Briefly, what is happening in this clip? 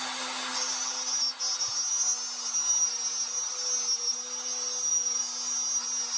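Compact router running and cutting wood along an acrylic bow-tie template.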